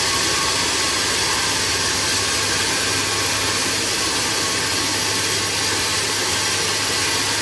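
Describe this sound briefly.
Home-built log bandsaw sawmill running as its blade rips lengthwise through a large log: a steady, unbroken machine noise with a low hum under it.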